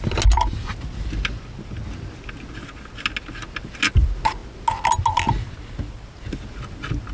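Scattered metallic clicks and small rattles of a hand tool and loosened bolts being handled under a car's dashboard, with a sharp knock about half a second in and another about four seconds in.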